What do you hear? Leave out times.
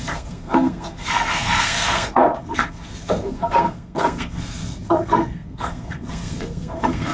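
Manual work: irregular scraping and rubbing strokes, a few longer rasping strokes, and scattered sharp knocks.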